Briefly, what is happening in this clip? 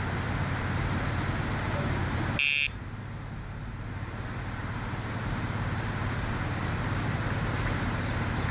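Dogtra e-collar sound box buzzing when the pager is pressed.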